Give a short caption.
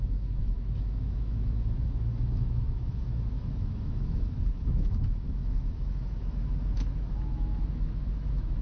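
Engine and road rumble heard inside the cabin of a moving Mazda car, steady and low.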